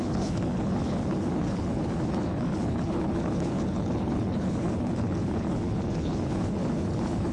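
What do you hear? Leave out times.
Cabin noise of a Japan Airlines Boeing 737-800 climbing out just after takeoff: its CFM56 jet engines under climb power and the rush of air past the fuselage. The noise is loud and steady throughout and deepest in the low range.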